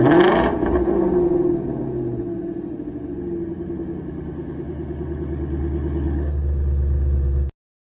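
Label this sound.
car engine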